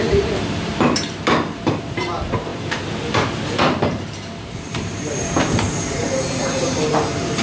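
A butcher's cleaver chopping mutton: several sharp chops at uneven intervals, loudest in the first half, over steady background noise.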